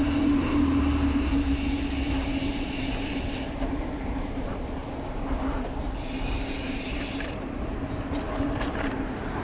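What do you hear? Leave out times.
Steady road and wind noise from a bicycle ridden along an asphalt road.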